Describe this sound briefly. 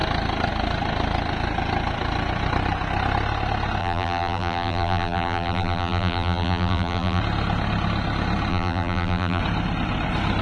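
Diesel tractor and hydraulic excavator engines running.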